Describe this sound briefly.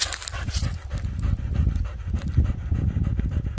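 A dog panting close by in a quick, even rhythm.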